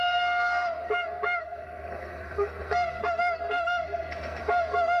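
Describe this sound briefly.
Diesel locomotive 64-0974-7's air horns played in a long show of short and held blasts, with pitch wavering between notes.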